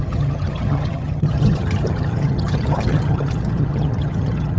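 River water lapping and splashing against the stony bank, over a steady low rumble that gets louder about one and a half seconds in.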